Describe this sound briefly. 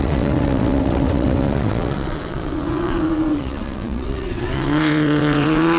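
Honda Ridgeline trophy truck's HRC twin-turbo V6 running hard at speed, holding a steady high note.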